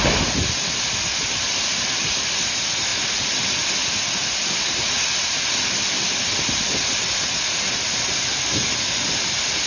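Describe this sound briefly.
A tall waterfall plunging down a rock face onto boulders and into a pool: a steady, even hiss of falling water.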